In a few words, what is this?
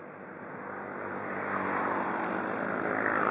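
engine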